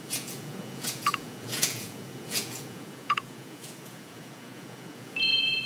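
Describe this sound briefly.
Scattered light clicks and clinks of kitchen utensils against a cooking pot and jars while a pot of red sauce is stirred and seasoned.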